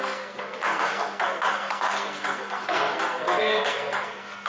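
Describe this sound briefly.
Table tennis ball being struck back and forth with paddles and bouncing on the table in a rally, a fast run of sharp clicks. Voices come in between strokes at times.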